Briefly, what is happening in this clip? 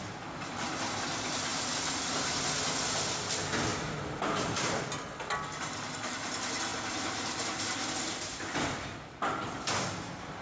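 Fully automatic servo-driven chain link fence-weaving machine running: a steady mechanical whir.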